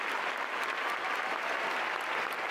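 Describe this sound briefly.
Theatre audience applauding steadily, a dense patter of many hands clapping.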